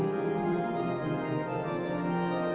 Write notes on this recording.
Two recordings made on Sunday July 12th 2015 in the Great Church, or Saint Bavo Church, in Haarlem. Recorded with a Zoom H2. I could not prepare this recording and create a proper set-up; you might hear some noises in the 2nd piece caused by me moving the mic... but I liked the piece too much to turn this recording down.